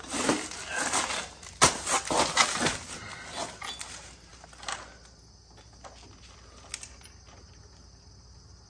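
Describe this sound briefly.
Handling noises of hand and tools working at the front axle under a leaf spring: a run of irregular small knocks, taps and scrapes.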